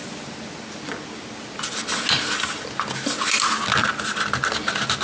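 Small clicks and scraping as the BRS-99's pistol grip is worked loose from the frame by hand. They begin about one and a half seconds in and come irregularly until the end.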